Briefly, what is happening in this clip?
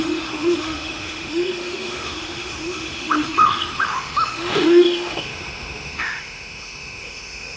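Forest ambience: a steady insect drone at several high pitches.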